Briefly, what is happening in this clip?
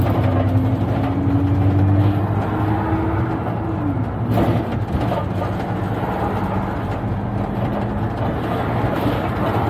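Alexander Dennis double-decker bus engine idling.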